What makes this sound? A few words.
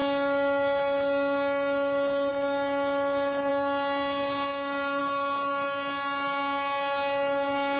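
ship horn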